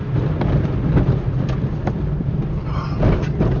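Toyota RAV4 driving over a wet, potholed road, heard from inside the cabin: a steady low rumble of engine and tyres, with scattered knocks as the car goes over the broken surface.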